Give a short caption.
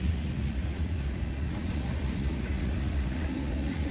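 Freight cars of a long mixed freight train, covered hoppers and tank cars, rolling steadily past with a continuous low rumble and wheels clicking over the rail joints.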